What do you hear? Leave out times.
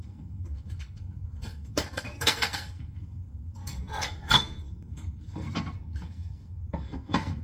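Dishes and kitchenware being handled and set down while washing up: irregular clinks and knocks.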